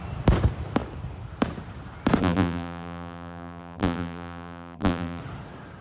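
Aerial fireworks shells bursting overhead: a string of sharp bangs at uneven gaps of about half a second to a second, several close together about two and a half seconds in. Each bang is followed by a rolling echo, and the last comes about five seconds in.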